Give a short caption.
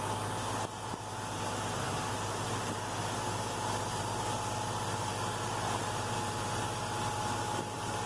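Heavy truck engine droning steadily inside the cab at highway speed, with road noise.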